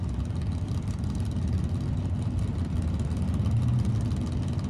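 Drag-racing muscle cars' engines idling at the start line, a steady low sound that swells slightly about four seconds in.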